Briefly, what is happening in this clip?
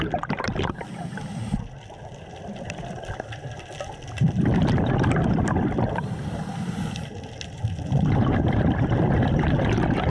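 Scuba diver breathing through a regulator underwater.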